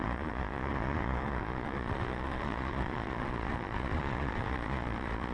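Steady rush of river water pouring over a low dam's spillway and churning in the whitewater below it.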